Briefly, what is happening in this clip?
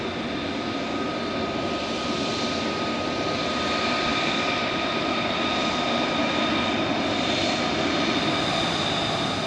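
Single-engine F-35C Lightning II's F135 turbofan whining steadily at low power as the jet rolls and taxis, with a high, even whine over the engine's rush.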